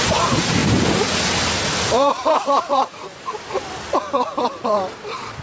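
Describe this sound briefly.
Steady rush of floodwater with wind on the microphone while a small hatchback ploughs through a flooded ford.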